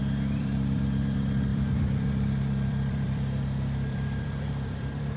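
McLaren Speedtail's twin-turbo V8 engine idling steadily at low revs.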